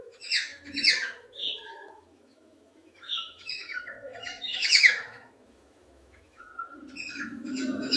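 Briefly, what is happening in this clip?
Cockatiels chirping and squawking in short bursts of rapid, high-pitched calls.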